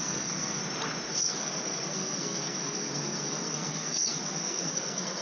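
Insects trilling steadily at a high pitch, with a short descending bird chirp twice.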